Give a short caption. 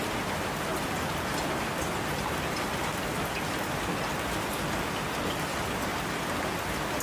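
Steady rain falling.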